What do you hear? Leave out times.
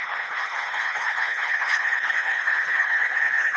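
HO-scale model diesel locomotive and hopper cars rolling past on the track: a steady whirring of motor and wheels on rail that builds as the train approaches and eases slightly as the cars go by.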